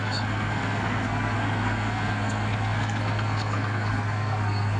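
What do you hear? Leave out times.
A heavy diesel engine idling steadily with a deep, even hum.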